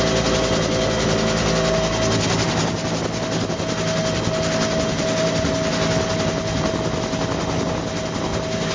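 Bell UH-1B Huey helicopter in flight, heard from inside the open-door cabin: steady Lycoming T53 turbine whine over the rhythmic beat of the two-bladed main rotor. About two and a half seconds in, the low rotor thumping eases and the overall level drops slightly.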